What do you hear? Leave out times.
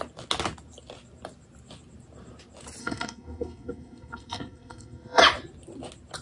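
Crunching and chewing of broken pieces of Jolochip extra-hot chips, with scattered crackles from the foil chip packet.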